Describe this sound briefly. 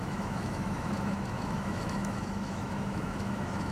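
Steady running noise of an E7 series Shinkansen train heard from inside the passenger cabin: an even rumble with a constant low hum and fainter higher steady tones.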